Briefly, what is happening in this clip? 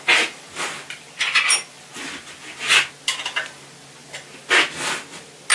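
Metal tools and lathe parts handled on a workbench: irregular clinks, knocks and short scrapes.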